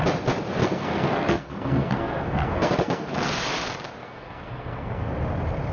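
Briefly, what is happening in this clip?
Bestseller 'Big Show' compound firework cake firing: many loud shots and bangs in quick succession.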